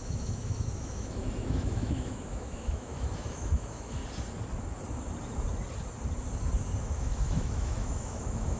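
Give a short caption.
Wind gusting on the microphone as a low, uneven rumble, with a steady high-pitched chorus of insects such as crickets.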